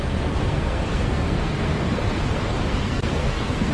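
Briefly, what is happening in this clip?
Waterfall and white-water rapids rushing over boulders, a steady, even rush.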